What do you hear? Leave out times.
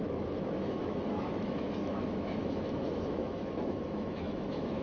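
Steady rumble and hum of a moving vehicle heard from inside.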